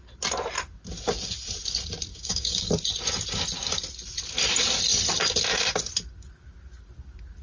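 Metal jewellery chains and pendants jingling and clinking as a hand rummages through a tangled pile on a table. The jingling stops about six seconds in.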